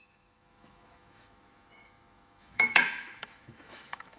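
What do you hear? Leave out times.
Induction bearing heater's alarm beeping, a steady high tone in three beeps.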